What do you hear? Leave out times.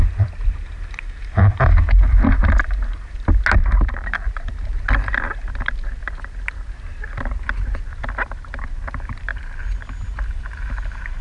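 Small ocean waves lapping and splashing against a camera held at the water's surface: irregular slaps and sloshes over a steady low rumble of moving water.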